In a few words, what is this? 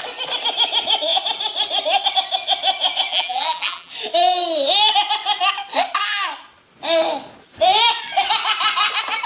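baby laughter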